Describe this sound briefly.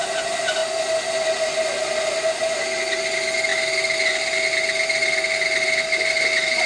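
Small benchtop bandsaw running with its blade cutting through a laminated hardwood blank, a steady whine over the sawing noise.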